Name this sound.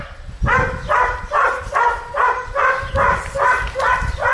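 dog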